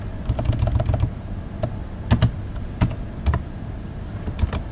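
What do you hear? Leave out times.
Typing on a computer keyboard.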